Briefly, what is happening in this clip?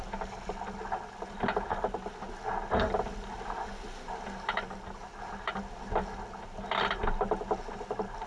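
49er skiff sailing fast: water rushing and splashing along the hull, with frequent short knocks and clicks.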